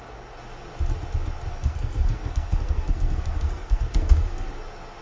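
Typing on a computer keyboard: a quick run of key presses starting about a second in and stopping shortly before the end.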